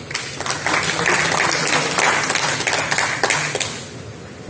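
Audience applauding briefly, separate claps standing out, dying away after about four seconds.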